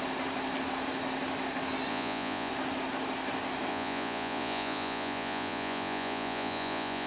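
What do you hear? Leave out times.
Idling diesel railway engine giving a steady, unchanging hum with a constant drone note.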